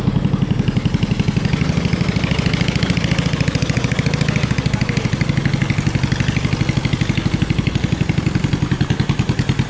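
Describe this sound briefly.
Small single boat engine driving a wooden longboat upriver, running steadily with a fast, even putter.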